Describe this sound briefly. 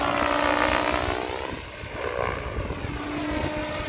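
PSG Dynamics Seven electric RC helicopter (X-Nova motor on 12S, 715 mm Azure blades) flying aerobatics: rotor noise with a steady motor whine, swelling and fading and sweeping in tone as it manoeuvres and passes.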